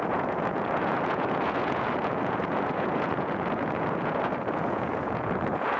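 Steady rush of wind on the microphone over the rolling roar of longboard wheels on asphalt at speed. The sound cuts off abruptly near the end.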